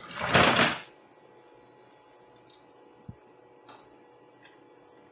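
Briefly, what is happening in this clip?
Workbench handling noise while a soldering iron is brought to a circuit board.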